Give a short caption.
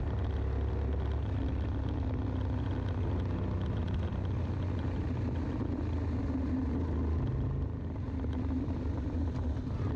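Yamaha XSR700's 689 cc parallel-twin running loud through an aftermarket carbon-sleeved slip-on exhaust while riding.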